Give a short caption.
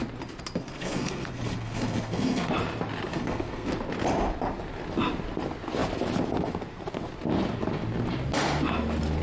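Rustling of the kayak's fabric skin and knocks of aluminium frame tubes as the stern spreader of a Harpoon 4.5 hybrid kayak is worked into place by hand inside the hull. Small knocks and clicks are irregular.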